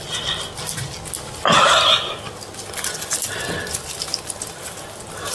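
Hands pressing and rustling loose potting soil and dry plant leaves: soft scattered crackles and rustles, with one sudden louder sound about one and a half seconds in that fades over half a second and a sharp tick about two seconds later.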